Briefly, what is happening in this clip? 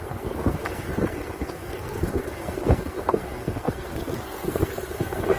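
Wind buffeting the microphone of a camera on a moving bicycle, over a steady rumble of tyres rolling on asphalt, with gusts swelling louder now and then.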